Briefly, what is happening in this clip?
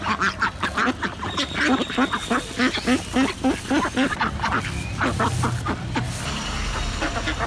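A flock of white domestic ducks quacking rapidly and continuously while feeding, many short calls overlapping.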